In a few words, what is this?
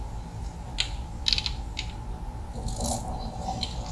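knife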